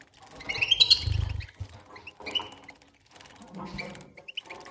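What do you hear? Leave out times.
Juvenile European goldfinch bathing in a shallow water dish: irregular bursts of splashing and wing-flapping in the water, with short high chirps among them.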